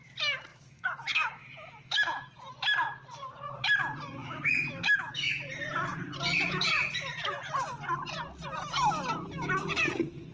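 Grey francolins calling: sharp, squawking notes about one a second at first, then many overlapping calls from about three and a half seconds in.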